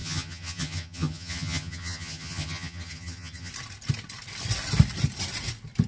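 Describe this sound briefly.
Aluminium foil crinkling and rustling irregularly as a dough log is rolled up tightly in it by hand, with a few soft knocks against the countertop.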